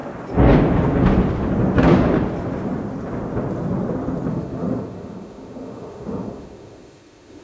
Soundscapes > Nature
Thunderclap, some distant rain can be heard as well.